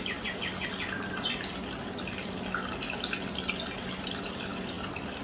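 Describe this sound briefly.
Water trickling and dripping steadily down a small cement tabletop waterfall into its basin, over a low steady hum from its pump. Birds chirp briefly a few times.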